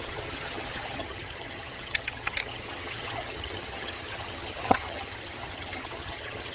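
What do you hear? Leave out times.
A shallow rocky stream running steadily over stones.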